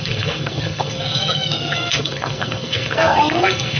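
A pan of seafood in sweet-and-sour sauce cooking quietly, a low steady background. A faint, high, slightly falling call comes about a second in, a single click at the midpoint, and a short faint voice-like sound near the end.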